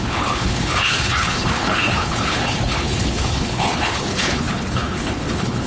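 Soft, wet rubbing and dripping as gloved hands lather shampoo into a wet puppy's coat, with water splashing off the fur.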